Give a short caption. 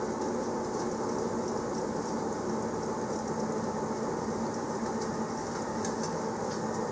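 Passenger train running at a steady speed, heard from inside a carriage: an even rolling noise with a steady low hum and no sudden changes.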